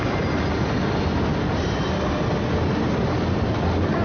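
Inclined moving walkway (travelator) running underfoot, a steady rumble from its metal pallets and drive.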